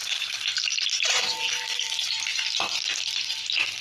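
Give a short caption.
Peeled boiled eggs sizzling in hot oil in an iron kadhai, with a few sharp knocks as more eggs are set into the pan.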